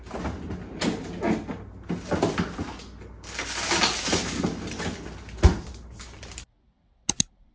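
Refrigerator freezer drawer being rummaged: plastic food packets rustling and clicking, the drawer sliding, with one sharp knock about five seconds in. The handling stops suddenly and two quick clicks follow near the end.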